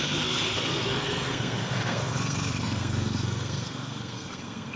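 Toyota HiAce minibus passing close by and driving away, its engine and tyre noise fading over the last couple of seconds.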